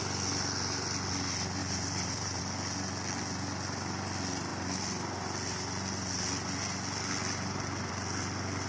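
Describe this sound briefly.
Petrol walk-behind rotary lawn mower running steadily while being pushed across a lawn, cutting grass, with an even engine hum and a high whine.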